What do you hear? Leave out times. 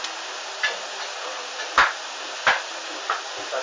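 Steady loud hiss of background noise, with about half a dozen short sharp clicks and knocks scattered through it.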